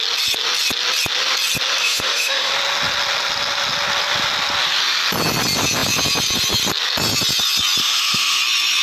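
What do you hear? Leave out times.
Angle grinder's abrasive disc grinding a steel knife blade, throwing sparks.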